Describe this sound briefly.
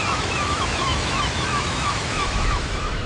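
Gulls calling in a quick run of short, wavering calls over steady surf and wind.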